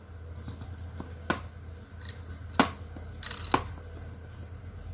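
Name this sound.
blade clamp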